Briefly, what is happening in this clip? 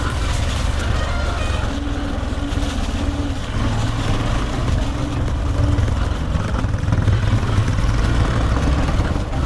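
Motorcycle running steadily on the move, with a heavy low rumble.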